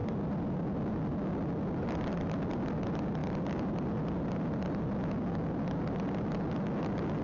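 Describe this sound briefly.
Police patrol car's cabin at about 117 to 136 mph: a loud, steady drone of engine, tyres and wind as the car keeps accelerating.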